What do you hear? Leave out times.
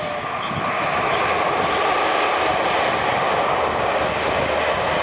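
Four-engine turboprop patrol aircraft, a Lockheed P-3 Orion with Allison T56 engines, taxiing with its propellers turning: a loud, steady engine and propeller sound with a held whine.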